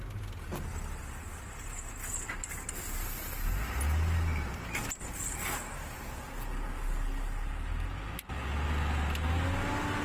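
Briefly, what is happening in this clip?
Truck engine and road noise heard inside the cab as the truck drives on, a steady low rumble broken by a few sharp knocks.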